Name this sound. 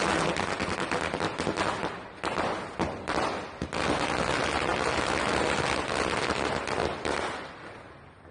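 firecracker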